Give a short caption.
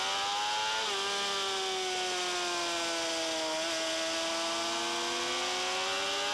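Honda CBR600RR's inline-four engine at high revs under hard riding, its pitch rising and falling through the corners with several sudden jumps at gear changes, over a steady rushing noise.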